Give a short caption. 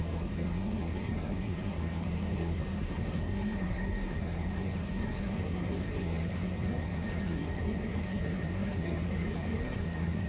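Helicopter in flight heard from inside the cabin: a loud, steady drone of engine and rotor with a strong low hum that does not change.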